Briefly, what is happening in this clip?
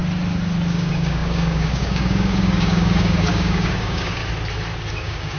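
A motor vehicle engine running nearby as a steady low rumble.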